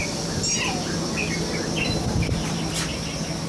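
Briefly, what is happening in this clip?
Steady high drone of insects with scattered short chirps.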